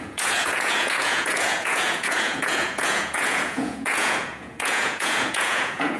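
A group playing a cup rhythm: plastic cups knocked on tabletops and hands clapping together in a steady repeating pattern, about two to three hits a second.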